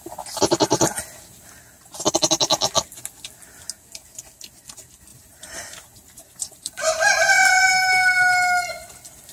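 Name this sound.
goat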